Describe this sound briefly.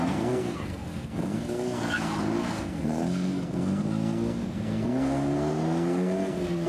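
Rally car engines at high revs: an Opel Kadett rises and falls in pitch through gear changes.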